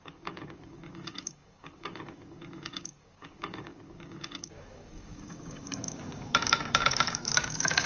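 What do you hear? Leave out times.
Many glass marbles rolling and clattering down a wooden marble-run slope and dropping into a plastic building-block truck. A few separate clicks come first.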